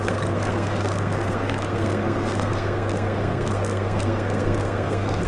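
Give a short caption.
Hands squeezing and kneading a wet dough of grated bottle gourd and beet bound with gram flour, giving soft, irregular squelches and small wet clicks over a steady low hum.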